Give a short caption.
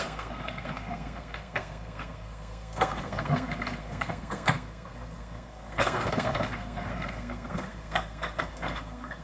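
Foton tracked excavator's diesel engine running steadily while the steel bucket digs.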